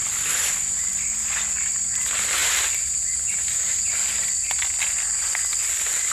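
Footsteps and leaves brushing against legs as someone walks through dense undergrowth, with a few sharp twig-like snaps about halfway through. A steady high-pitched insect drone runs underneath.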